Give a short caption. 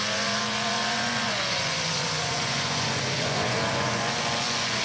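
Several full-size demolition derby cars' engines revving hard and overlapping, their pitch repeatedly rising and falling as the cars push against each other in the dirt.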